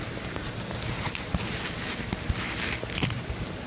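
A sticker seal being peeled slowly off a paper mail package by hand: faint paper rustling with a few sharp clicks, the loudest about three seconds in.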